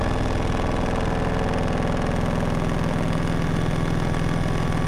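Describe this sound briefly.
Helicopter in flight heard from inside the cabin: loud, steady rotor and engine noise.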